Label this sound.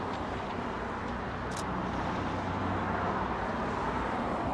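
train horn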